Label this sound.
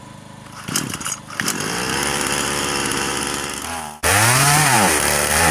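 engine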